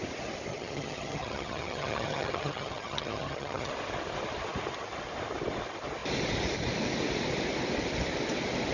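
Strong wind buffeting the microphone in an irregular low rumble, over the wash of surf breaking on the beach. It grows suddenly louder and brighter about six seconds in.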